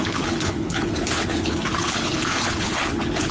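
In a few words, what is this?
plastic wrap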